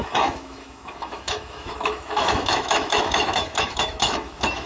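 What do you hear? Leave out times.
Doosan tracked excavator's hydraulic breaker hammering rock.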